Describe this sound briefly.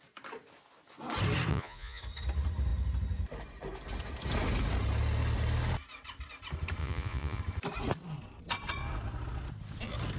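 Snowmobile engines running at speed on the trail, loud.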